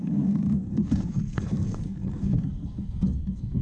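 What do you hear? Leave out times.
Knocks and clicks from fishing gear being handled in a kayak over a low rumble.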